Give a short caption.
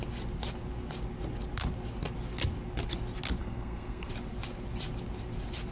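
Donruss basketball trading cards being flipped through and sorted by hand: irregular sharp clicks and snaps of card stock.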